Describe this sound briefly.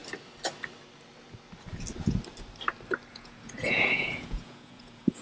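Small plastic wire connectors and cables being unplugged and handled by hand in an electrical control panel: scattered sharp clicks and light knocks, with a few louder handling bumps.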